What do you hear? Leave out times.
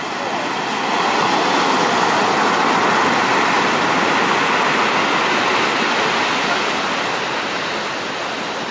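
Ocean surf breaking and washing up a sandy beach.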